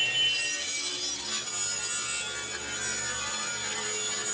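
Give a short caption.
Powermatic table saw ripping a long wooden board lengthwise over the steady hum of the saw's motor.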